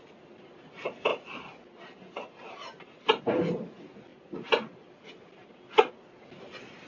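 Kitchen knife cutting strawberries in half on a wooden cutting board: several sharp taps of the blade hitting the board, with soft slicing and scraping between them.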